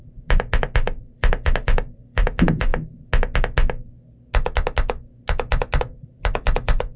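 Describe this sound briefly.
Galaxy80 mechanical keyboard with Polar Panda tactile frankenswitches (Holy Panda housing and spring, Purple Panda stem) and MT3-profile keycaps being typed on.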